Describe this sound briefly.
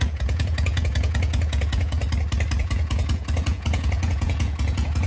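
Harley-Davidson Shovelhead V-twin running through open drag pipes.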